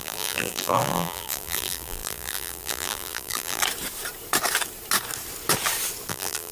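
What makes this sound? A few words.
tool on rock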